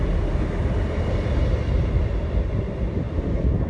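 East Midlands Railway Class 158 diesel multiple unit running at the platform: the steady rumble of its underfloor diesel engines and its wheels on the rails, growing a little quieter over the second half.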